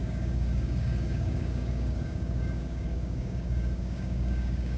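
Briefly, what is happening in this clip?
Union Pacific freight train passing close by with a steady, loud rumble.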